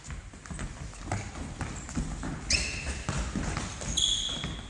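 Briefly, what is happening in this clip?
Indoor five-a-side football on a wooden sports-hall floor: thuds of the ball being kicked and bouncing, running footsteps and two sharp squeaks of trainers, echoing in the hall.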